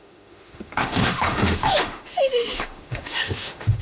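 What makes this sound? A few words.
dog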